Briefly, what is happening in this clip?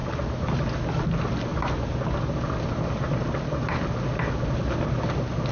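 Pancit canton cooking in a pan: about a dozen scattered, irregular light clicks and ticks over a low steady hum.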